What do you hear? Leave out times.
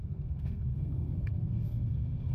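Truck engine pulling hard through deep snow, heard from inside the cab.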